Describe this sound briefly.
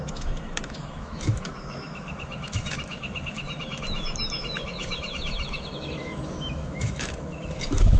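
Wild songbirds chirping and trilling around a feeder.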